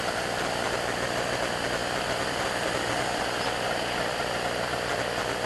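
Steady, even rushing of shallow creek water running over rock.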